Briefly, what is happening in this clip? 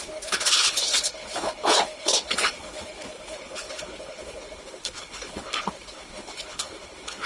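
3D-printed PLA lamp parts being handled and pressed together on a wooden floor.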